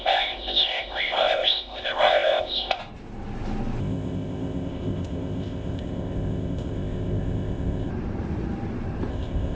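The yacht's twin marine engines running slowly in forward gear, a steady low rumble that grows a little louder over the last few seconds.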